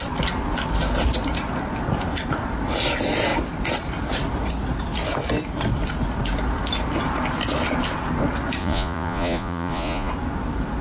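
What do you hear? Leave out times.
Close-up eating sounds: wet chewing and slurping, with scattered sharp clicks of chopsticks against a ceramic bowl and plate.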